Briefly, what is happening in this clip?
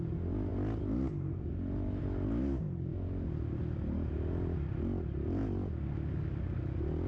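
Racing quad's engine running hard, its pitch rising and falling with the throttle, with frequent short knocks and rattles from the machine bouncing over the rough dirt trail.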